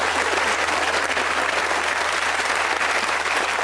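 Studio audience applauding: many hands clapping at once in a steady, dense patter.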